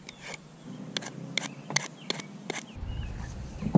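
Scattered light clicks and taps of camp cooking, then near the end loud thuds begin repeating a few times a second: rice being pounded in a mortar.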